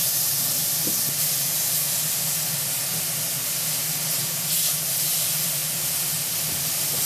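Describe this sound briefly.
Food frying in a hot iron wok.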